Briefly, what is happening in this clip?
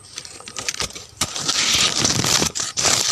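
Leaves and thin branches rustling and crackling as someone handles or pushes through dense vine foliage.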